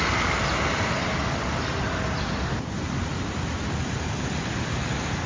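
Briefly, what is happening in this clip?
City road traffic: a steady rumble of passing cars.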